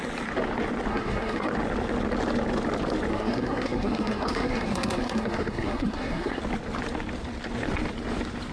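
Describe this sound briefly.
Mountain bike rolling over a rocky trail: a steady crunching rush of tyres on rock and gravel, with scattered small clicks and rattles from the bike.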